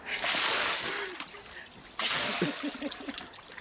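A bucket of water thrown over a person and splashing onto him, followed by a second, shorter splash about two seconds in.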